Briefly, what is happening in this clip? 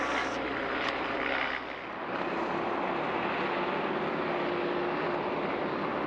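Propeller airplane piston engines. First a plane flies past.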